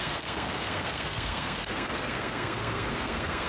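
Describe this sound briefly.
Steady rain falling on wet concrete paving and grass: a dense, even hiss with the fine patter of drops splashing.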